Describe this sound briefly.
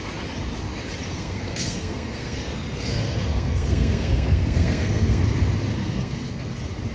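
Double-stack container well cars of a fast CP intermodal freight train passing close by on a tight curve.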